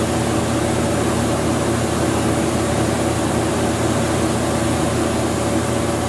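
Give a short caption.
Steady machine hum of a Walter Helitronic Vision CNC tool grinder and its auxiliary units running through the warm-up program: several steady tones over an even hiss.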